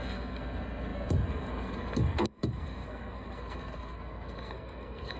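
Tire hammer striking a tractor-trailer's tires twice, about a second apart, giving dull thuds: the tires are being thumped to check their inflation. A steady low rumble runs underneath.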